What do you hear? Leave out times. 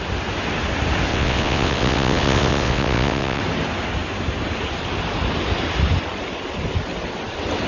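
Sea waves surging and breaking, swelling louder and fading several times, with wind buffeting the microphone.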